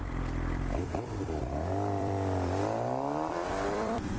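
Sport motorcycle engine pulling hard, heard from the rider's seat: the revs climb through the gears with a brief dip at each shift, then drop away suddenly just past four seconds as the throttle closes.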